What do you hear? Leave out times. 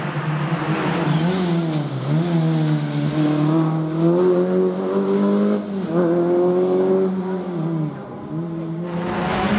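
Renault Clio race car's engine revving hard and dropping back again and again, rising and falling in pitch as the car accelerates and lifts between tight cone gates.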